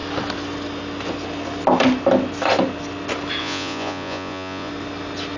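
A paper instruction booklet handled in the hands, with a few short rustles of its pages about two to three seconds in and a fainter one near four seconds, over a steady hum.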